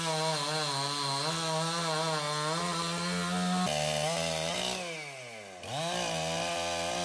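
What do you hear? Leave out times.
Two-stroke chainsaw cutting jackfruit wood, its engine revving high under the cut and repeatedly dropping back and rising again.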